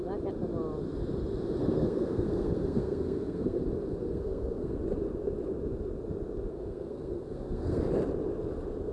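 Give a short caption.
Ocean surf washing and rushing around a camera held down at water level, with wind buffeting the microphone. The water sounds dull and muffled.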